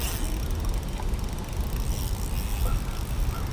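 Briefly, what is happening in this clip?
A crow cawing.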